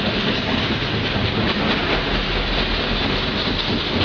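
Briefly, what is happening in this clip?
Freight train of covered grain hopper cars rolling past, a steady noise of steel wheels running on the rails.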